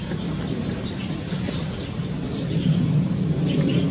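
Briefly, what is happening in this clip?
Small birds chirping in short, scattered calls over a steady low background hum.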